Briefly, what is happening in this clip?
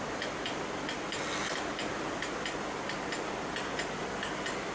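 English Empire Napoleon-hat mantel clock movement, bare out of its case, ticking steadily and evenly.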